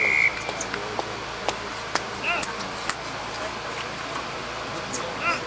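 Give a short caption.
Outdoor sound of a rugby match: players and spectators shouting, with scattered clicks and knocks.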